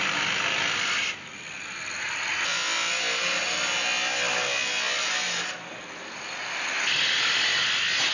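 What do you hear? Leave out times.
Angle grinder cutting steel, a steady high grinding hiss.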